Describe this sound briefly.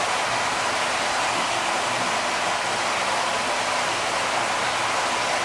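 A steady rushing noise, like running water, with a faint steady high whine running under it.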